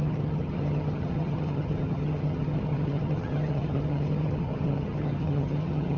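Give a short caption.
Steady in-cabin drone of an Airbus A320-214's CFM56 engines and airflow during descent: a dense low rumble with a steady hum on top.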